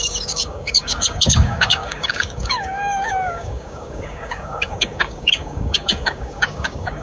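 A rhesus macaque gives one short coo about two and a half seconds in, sliding down in pitch and then holding, among scattered clicks and rustles from the huddled troop. A low thump comes a little before the call.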